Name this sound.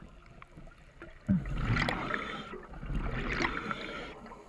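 snorkel breathing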